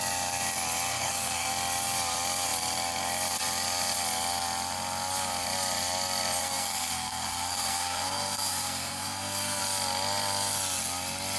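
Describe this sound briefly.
Backpack brush cutter's petrol engine running at cutting speed, its pitch wavering up and down as the throttle shifts while it cuts long grass.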